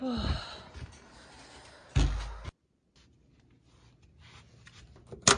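A heavy thump about two seconds in, then, after a sudden cut, quiet indoor room tone with one sharp click near the end, the handle or latch of a balcony door that is stuck shut by the snow.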